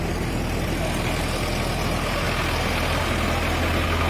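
Tractor engine running steadily with a deep, even hum, growing a little louder toward the end as the tractor comes closer.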